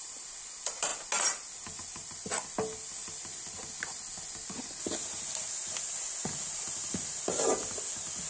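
Dishes and utensils being handled, clinking and knocking a few times with the loudest clatter about a second in and another near the end, over a steady high hiss.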